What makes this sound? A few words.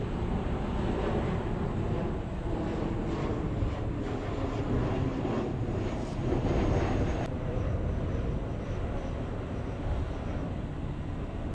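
wind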